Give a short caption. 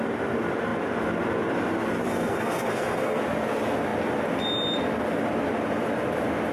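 Innovation traction elevator car riding upward.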